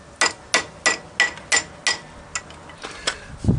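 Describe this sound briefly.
Hammer taps knocking a pin through a motorcycle's rear brake caliper. Two single taps.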